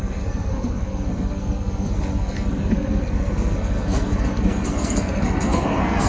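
Class 73 electro-diesel locomotive, running on its English Electric diesel engine, hauling a train away from the station with a steady low rumble. The running noise grows louder near the end, with a few brief clicks.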